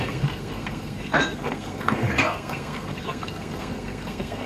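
A person chewing a mouthful of fried egg and flounder close to the microphone: a few soft mouth clicks and lip smacks, mostly in the first two and a half seconds.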